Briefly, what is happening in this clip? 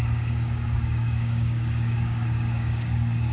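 Two coupled Appenzeller Bahnen 'Walzer' electric multiple units running along the line as they draw away: a steady low hum.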